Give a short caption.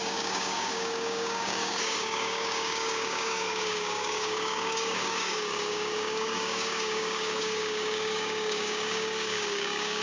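Truck-mounted leaf vacuum running steadily, its gas engine and fan giving a constant loud whine over a rushing of air as leaves are sucked up through the wide hose.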